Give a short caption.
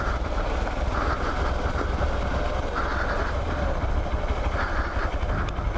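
Hero Xpulse 200 motorcycle's single-cylinder engine running as the bike is ridden over a rough, overgrown dirt trail, with a heavy, steady low rumble.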